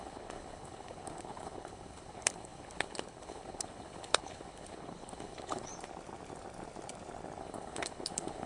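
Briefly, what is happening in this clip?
A pot of stew simmering with a low, steady bubbling, with scattered sharp ticks throughout.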